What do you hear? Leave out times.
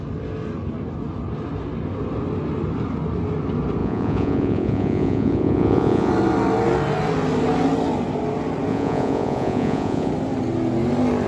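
A pack of 360 winged sprint cars' V8 engines running around the dirt oval.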